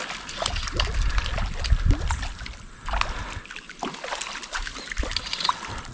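A small hooked brown trout splashing and thrashing at the surface of a stream pool, heard as irregular splashes and ticks. A low rumble on the microphone between about a half and two and a half seconds in is the loudest part.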